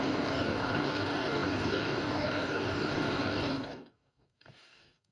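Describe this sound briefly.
Electric sewing machine stitching a seam in a cushion cover.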